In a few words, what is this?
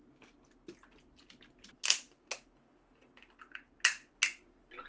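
eating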